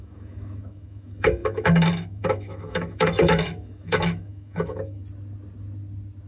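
A steady low electrical hum, with a run of about eight sharp clicks and knocks, ringing briefly, between about one and a half and four and a half seconds in.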